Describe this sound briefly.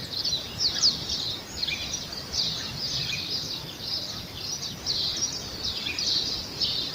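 Many small birds chirping together in a continuous, fairly faint high-pitched chorus.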